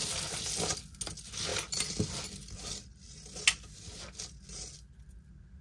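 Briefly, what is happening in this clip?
Costume jewelry being handled and sorted.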